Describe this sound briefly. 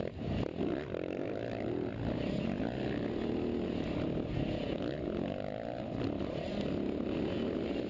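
Dirt bike engine running hard and revving up and down as it climbs a rough dirt trail, loud throughout.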